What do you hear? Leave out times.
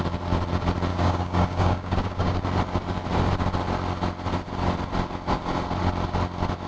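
Honda motorcycle engine under way.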